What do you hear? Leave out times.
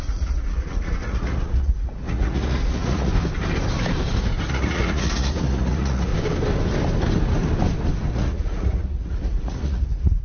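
Freight cars (covered hoppers and centerbeam flatcars) rolling past close by: a steady low rumble of steel wheels on rail, broken by repeated clicks as the wheels cross the rail joints.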